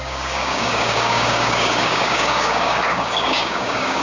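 A rushing noise that builds over the first second or two and eases a little near the end, the kind of sound a passing road vehicle makes.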